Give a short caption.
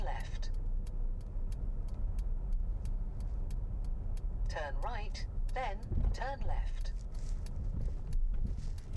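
Steady low rumble of a car being driven slowly, heard from inside the cabin, with a few short bursts of voice over it.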